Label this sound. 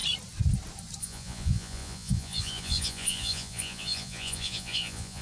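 bird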